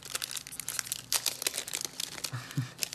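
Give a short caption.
Foil Magic.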